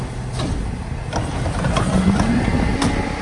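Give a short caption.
Freightliner M2 garbage truck's diesel engine idling.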